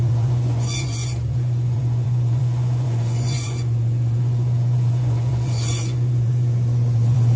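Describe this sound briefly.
Hobart meat band saw running with a steady hum.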